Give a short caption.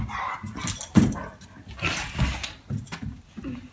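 A Great Dane puppy and a Komondor play fighting: whimpers and yips mixed with scuffling.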